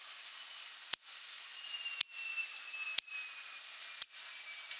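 Air Arms S400 air rifle shots, heard as short sharp cracks about once a second with faint hiss between: pellets fired in a group at a card target.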